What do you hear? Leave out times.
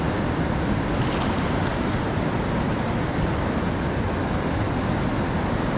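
River rapids rushing steadily, a constant noise of water with no let-up.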